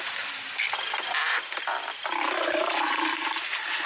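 Snarling and growling from a fight between spotted hyenas and a leopard: a short harsh snarl about one and a half seconds in, then a rough growl lasting over a second.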